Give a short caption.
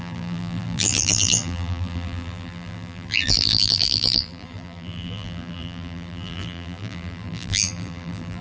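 Peach-faced lovebirds calling in the nest box.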